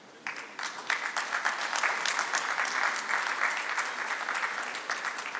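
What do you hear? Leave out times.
An audience applauding.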